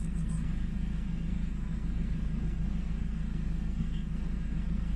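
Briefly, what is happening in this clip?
Steady low rumble of a vehicle's engine and road noise heard from inside the cabin while driving slowly through city traffic.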